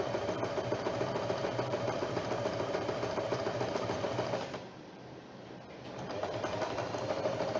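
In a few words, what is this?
sewing machine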